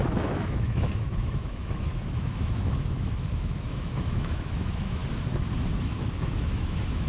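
Wind buffeting the microphone: a steady, low rumbling noise with no breaks.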